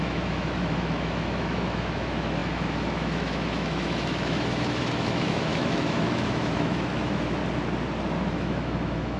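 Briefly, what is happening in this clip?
Steady city street noise with traffic.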